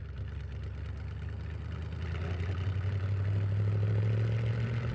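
A car engine running at a steady low pitch, growing steadily louder as the car draws closer.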